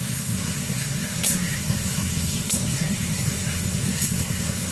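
Wood fire crackling under a clay pot, with two sharp pops about a second and a half and just under three seconds in, over a steady low hum.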